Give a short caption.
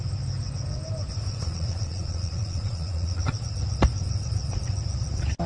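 Insects droning steadily in a high band.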